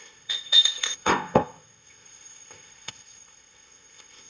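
Pestle working juniper berries in a small mortar: a few ringing clinks about half a second in, then a short grinding scrape as the berries are crushed. A single sharp knock comes about three seconds in.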